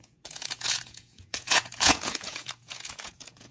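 A foil trading-card pack being torn open and its wrapper crinkled: a run of sharp rustling tears, the loudest about one and a half seconds in.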